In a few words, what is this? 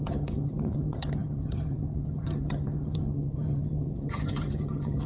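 electrical box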